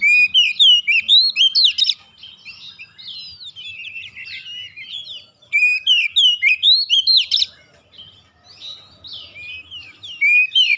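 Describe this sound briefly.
Oriental magpie-robin singing.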